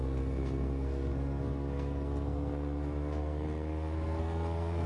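Motorcycle engine under way, its pitch climbing steadily as it accelerates, then dropping suddenly near the end.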